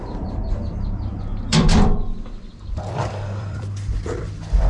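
Handling noises: a sharp knock or bang about two seconds in and lighter knocks later, over a steady low hum.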